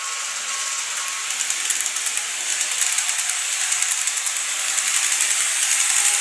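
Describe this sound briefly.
Model train of a Seibu 9000 series running around a curved elevated track: a steady, high-pitched whirring hiss of its motor and wheels on the rails.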